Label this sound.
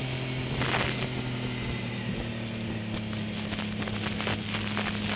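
motorcycle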